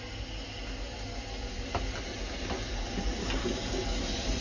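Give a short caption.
Ffestiniog Railway double Fairlie 0-4-4-0T steam locomotive No. 12 'David Lloyd George' running slowly past at close range, with a steady steam hiss over a low rumble.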